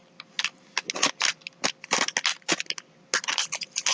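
Parchment paper crinkling and crackling in quick, irregular sharp clicks as a dog's paw is held and pressed down onto salt dough on the paper.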